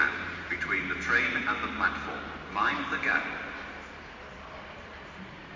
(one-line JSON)
{"title": "Bournemouth train station, UK - Bournemouth train station", "date": "2012-10-11 17:09:00", "latitude": "50.73", "longitude": "-1.86", "altitude": "36", "timezone": "Europe/London"}